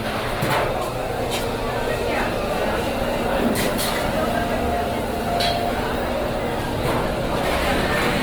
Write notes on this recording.
walking in the Evening market, Traffic sound